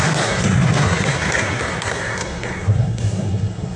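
Audience applauding, thinning out about two and a half seconds in, with a few low thuds mixed in.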